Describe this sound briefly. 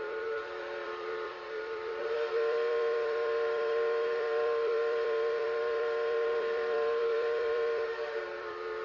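Several model-train horns and whistles sounding together in one long, overlapping blast.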